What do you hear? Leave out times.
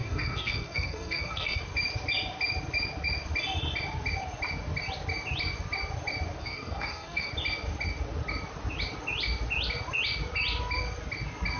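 Wild birds calling in a garden: several runs of quick, downward-sweeping chirps over a steady high-pitched insect drone and a regular ticking pulse.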